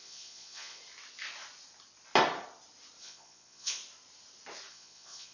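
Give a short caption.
A plastic water bottle being handled and set down.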